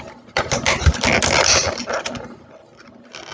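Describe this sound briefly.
Stiff clear plastic clamshell packaging handled and pried open by hand.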